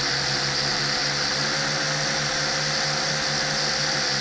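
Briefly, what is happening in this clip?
Small multirotor drone's electric motors and propellers running steadily, a loud, even whine whose pitch dips briefly a few times.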